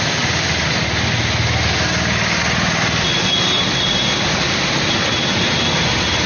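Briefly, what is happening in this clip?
Heavy rain pouring steadily onto a wet street, with motorbikes and auto-rickshaws running past.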